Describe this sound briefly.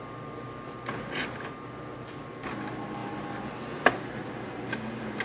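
Jura Impressa F9 super-automatic espresso machine running its rinse cycle: a steady low hum with a faint thin whine, broken by a few sharp clicks and knocks.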